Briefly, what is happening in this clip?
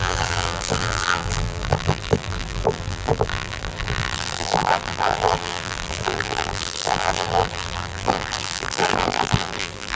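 A fly buzzing close by.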